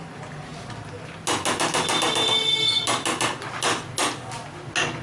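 Steel spoon stirring thick wheat raab in a pan, clicking and scraping against the pan's sides and bottom in quick strokes, several a second, with an occasional brief metallic ring. The stirring starts about a second in and stops shortly before the end, over a faint steady hum.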